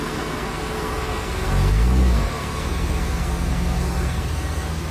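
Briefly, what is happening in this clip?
Mercedes-Benz 500SL's 5.0-litre DOHC V8 (M119) running through a one-off stainless-steel exhaust as the car drives slowly.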